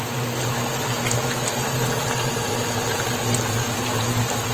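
Sour tamarind fish broth (sinigang) boiling hard in a stainless steel pot, a steady bubbling with small scattered pops, over a steady low hum.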